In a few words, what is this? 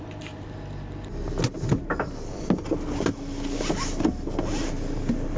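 car engine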